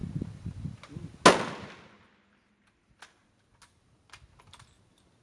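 A single shot from a military bolt-action service rifle, sharp and loud with a short echo tailing off. A few faint light clicks follow over the next few seconds.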